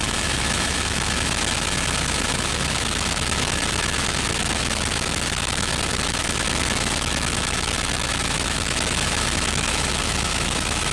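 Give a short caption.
Tour helicopter in cruise flight, heard from inside the cabin: steady, loud rotor and engine noise with a steady high whine running through it.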